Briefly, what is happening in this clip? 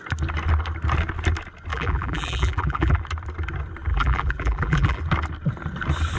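Scuba regulator breathing heard underwater.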